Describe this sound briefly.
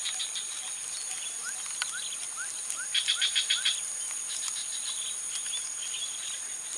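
Outdoor marsh ambience of insects: a steady high-pitched drone.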